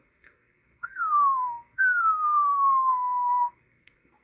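A man whistling into a CB radio microphone as a test tone for the modulation meter. There are three whistles: a short one that rises and then falls, a longer one that slowly falls in pitch, and one rising near the end.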